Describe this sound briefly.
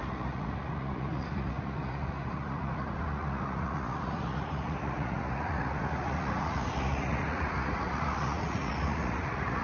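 Steady vehicle engine and road-traffic noise.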